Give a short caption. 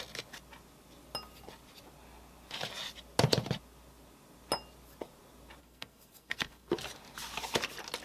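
Kitchen handling sounds as a protein shake is made in a drinking glass: scattered knocks and rustles.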